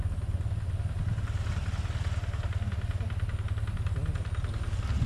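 Small motorcycle engine running steadily at low speed, heard from the bike itself, with a fast, even pulse.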